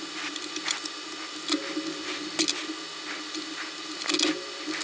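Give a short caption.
Utility knife slitting and scraping the black rubber outer sheath of a power cable, with irregular small clicks, scrapes and handling noises as the sheath is peeled back from the inner wires.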